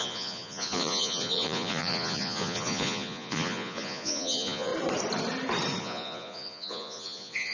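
Basketball bouncing on an indoor gym court, with repeated sharp knocks, short high sneaker squeaks and players' voices, echoing in a large hall.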